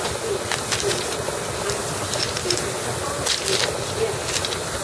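Plastic parts of a Transformers Voyager Megatron action figure clicking and rattling as it is handled and folded through its transformation, with a sharper click about three and a half seconds in and another at the very end.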